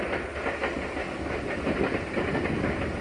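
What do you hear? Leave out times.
Locomotive-hauled passenger train behind an EMD-engined CFR Class 65 'Jimmy' diesel, passing and moving away.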